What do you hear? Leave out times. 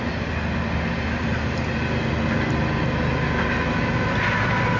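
Freight train cars rolling past with a steady rumble of wheels on rail and a few light clicks.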